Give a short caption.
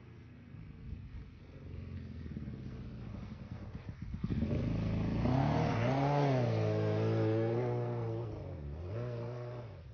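Yamaha FZR600's inline-four engine revving up and down in pitch as the bike rides over snow, with two loud peaks.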